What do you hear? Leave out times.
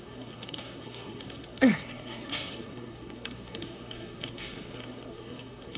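Hard plastic ball casing of a dog toy being gripped and twisted in the hands to open it, giving small scattered clicks and creaks over a steady room hum.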